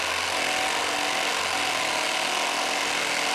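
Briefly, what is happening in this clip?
Brushed 12-volt Milwaukee impact driver hammering steadily without a break as it drives a 6-inch Spax screw into wood. It is running on a 4 Ah battery, which it needs to finish the screw.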